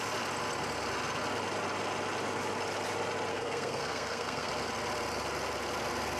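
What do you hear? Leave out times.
Milling machine spindle running as a multi-flute carbide end mill cuts into an aluminium block, a steady machining sound of the cutter chewing out a corner.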